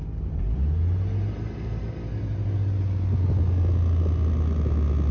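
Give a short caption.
1991 Saturn SL1's 1.9-litre four-cylinder engine revved from idle, heard from inside the cabin. The revs rise, sag briefly.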